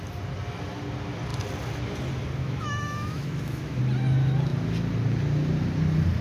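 Domestic cats meowing to be fed, with a short, high meow about three seconds in. A low steady rumble grows louder from about four seconds in.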